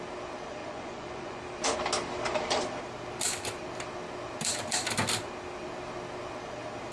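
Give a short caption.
Manual typewriter being typed on.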